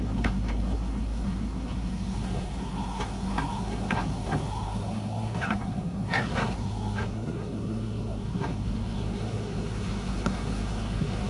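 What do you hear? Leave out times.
JCB tracked excavator's diesel engine running as it digs mud from a canal, its note swelling and easing with the work, with a few sharp clanks and knocks from the bucket and arm.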